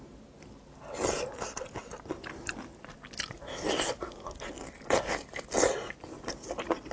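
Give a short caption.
Close-miked eating: a person biting and chewing meat off a bone from a spicy stew, with sharp irregular bites and wet chewing sounds.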